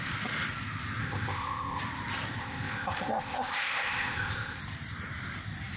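Hens clucking faintly as they peck at feed, with a few short clucks about three seconds in and a brief rustling burst just after them.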